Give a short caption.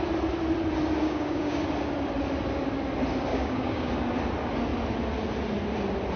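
Em-501 metro train pulling into the station and braking, its whine falling slowly and steadily in pitch over a continuous rumble.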